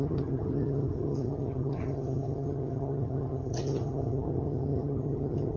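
Outdoor ambience: a steady low rumble, with a few faint ticks and two short, faint, high bird chirps near the end.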